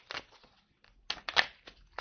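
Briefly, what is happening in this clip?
Small oracle card deck being shuffled by hand: quick papery slaps and riffles of cards in irregular flurries.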